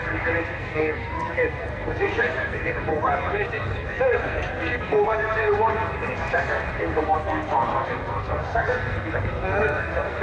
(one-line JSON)
{"title": "Unnamed Road, Derby, UK - British Motorcycle Grand Prix 2004 ... 250 race ...", "date": "2004-07-25 11:30:00", "description": "British Motorcycle Grand Prix 2004 ... 250 race ... one point stereo mic to mini-disk ... commentary ...", "latitude": "52.83", "longitude": "-1.37", "altitude": "74", "timezone": "Europe/London"}